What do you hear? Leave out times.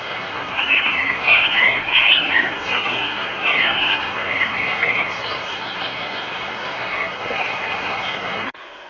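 Songbirds singing in bouts of quick chirping phrases over a steady hiss, with pauses between bouts.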